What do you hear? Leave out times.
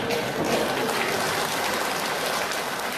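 A congregation laughing and clapping together in response to a joke, a dense patter of many hands with laughter mixed in.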